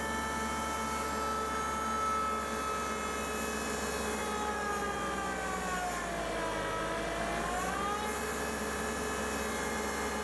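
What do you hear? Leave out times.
Kubota compact tractor's diesel engine running hard as the hydrostatic tractor pulls against a chained load cell.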